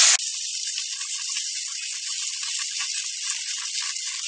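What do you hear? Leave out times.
Peeled potato pieces frying in hot mustard oil in a kadai, sizzling loudly.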